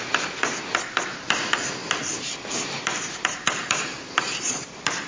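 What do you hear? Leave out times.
Chalk writing on a blackboard.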